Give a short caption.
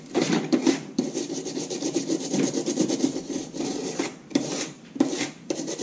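Small stiff-bristled plastic brush scrubbing a lock's circuit board in quick back-and-forth strokes, clearing corrosion-like residue.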